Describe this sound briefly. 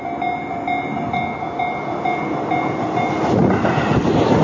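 A level crossing warning bell rings in a steady repeating ding.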